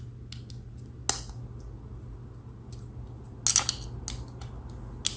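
Scattered light clicks and taps of hands handling a plastic 3D-printed crossbow grip and a metal hex key, with a short cluster of louder clicks about three and a half seconds in, over a low steady hum.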